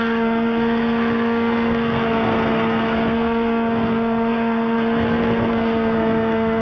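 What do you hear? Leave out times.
Wild Hawk RC plane's motor and propeller running under power, recorded by a camera on the plane's nose: a loud, steady droning tone.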